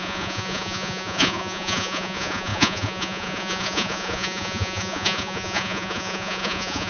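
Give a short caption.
Polyurethane injection moulding machine running.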